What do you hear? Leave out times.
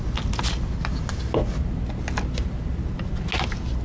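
Paper rustling and crinkling as paper pieces are handled and glued down, with scattered sharp clicks and taps on the work surface.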